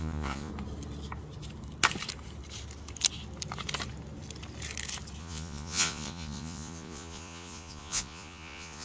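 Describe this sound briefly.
Dried clay shell cracking and peeling off blocks of gym chalk, and the chalk breaking apart under fingers: scattered sharp crackles and snaps.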